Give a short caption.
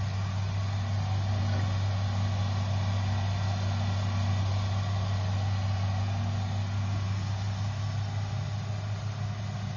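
Diesel engine of a hydraulic excavator running at a steady, low hum while it digs a trench.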